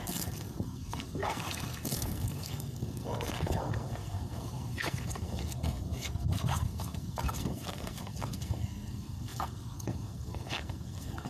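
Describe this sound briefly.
Water sloshing and splashing in an inflatable hot tub as a person climbs in and settles into the water, with scattered knocks and taps along the way.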